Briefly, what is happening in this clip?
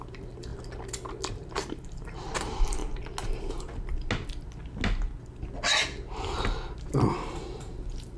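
Wet chewing and mouth smacking while eating saucy black bean noodles: an irregular run of sharp smacks and clicks, with the occasional clink of a fork on the griddle pan.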